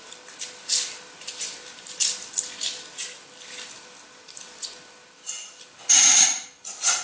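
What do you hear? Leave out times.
Lemon zest being grated with a rasp grater over a steel saucepan: many short scraping strokes.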